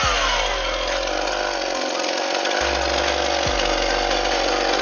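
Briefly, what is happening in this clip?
Chainsaw motor driving a homemade abrasive cleaning attachment, scouring rust off a steel wheelbarrow. Its pitch wavers as the head is pressed against the metal.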